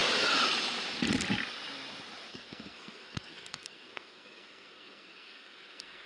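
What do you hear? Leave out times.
ICE-T (BR 411) electric tilting train passing at speed.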